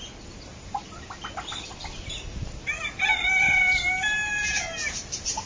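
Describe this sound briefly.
Domestic fowl calling in a pen.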